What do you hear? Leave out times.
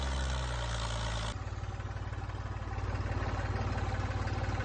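Tractor engine running and revving in a string of short clips: a low steady run.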